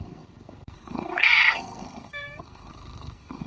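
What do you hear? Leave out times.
Domestic cat purring in slow, rhythmic pulses.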